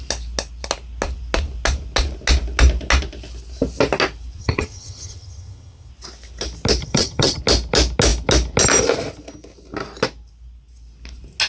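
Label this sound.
metal parts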